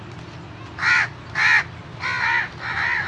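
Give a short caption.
Crow cawing.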